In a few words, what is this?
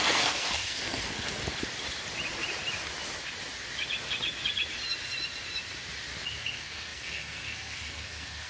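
rain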